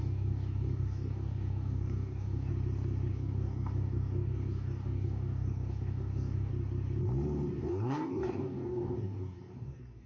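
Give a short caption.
A 2012 Ford Mustang V6 heard at its quad exhaust tips through Flowmaster Super 10 mufflers.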